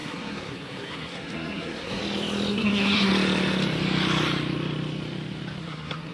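A motorcycle engine running, growing louder to a peak about three seconds in and then fading away.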